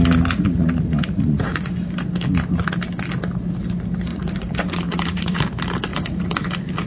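Crinkling of a foil MRE entree pouch being handled, a dense run of small irregular crackles, over a steady low hum.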